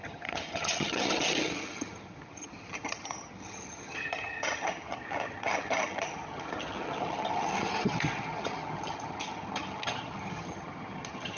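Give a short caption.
Metal dump cart's steel frame and mesh bed clinking and rattling as it is handled and tipped.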